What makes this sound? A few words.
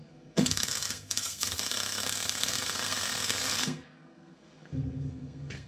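welder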